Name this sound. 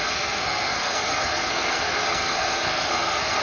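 cold cut saw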